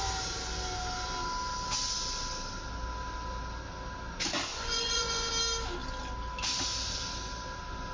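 Stainless-steel toilet in an M7 railcar restroom flushing after its button is pressed. A sudden start is followed by a falling tone and a rush of rinse water. About four seconds in comes a louder whoosh with a whistling gurgle, which cuts off sharply about two seconds later. Under it all is the steady hum of the railcar.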